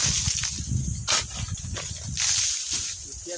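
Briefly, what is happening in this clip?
Long-handled garden tool scraping and scooping wood ash in a metal wheelbarrow, with irregular scrapes and knocks throughout.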